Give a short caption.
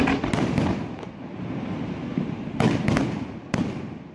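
Fireworks display.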